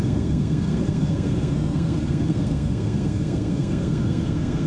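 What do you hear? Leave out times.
Cabin noise inside a Boeing 777-200 taxiing: a steady low rumble from the engines and airframe.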